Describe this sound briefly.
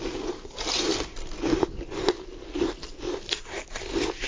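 Close-miked crunching and chewing as a person bites into a hard, crunchy sweet ice treat on a stick, a dense run of sharp crackling bites.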